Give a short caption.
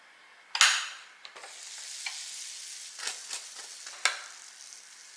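Metal kitchen tongs clacking against a waffle maker's plates.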